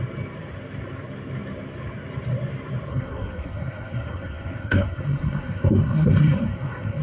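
A steel hand hammer striking the metal rifle receiver: three sharp knocks, one about four and a half seconds in, then two close together a second later, over a steady low hum.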